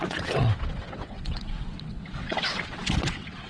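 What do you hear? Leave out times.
Hands sloshing and splashing in shallow muddy water while groping for catfish.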